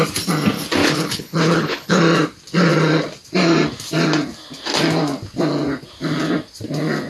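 Cockapoo puppies growling while tugging on a cloth, in short repeated growls about two a second.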